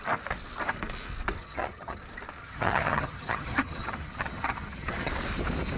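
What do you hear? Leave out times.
Mountain bike riding down a rough dirt trail: a heavy low rumble of tyres over dirt and rocks.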